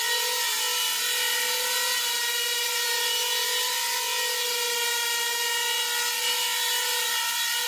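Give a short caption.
Small coaxial copter's two counter-rotating rotors and their motors running steadily in a hover: an even whirring whine whose pitch wavers slightly now and then.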